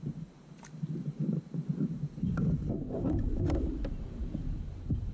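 Knocks, clunks and rattles of gear being handled against a plastic kayak hull, with several sharp clicks, busiest in the middle and then dying away.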